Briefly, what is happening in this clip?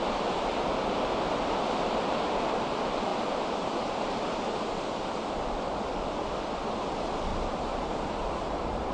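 Pacific Ocean surf washing steadily onto the beach, with wind gusting over the microphone as a low, uneven rumble.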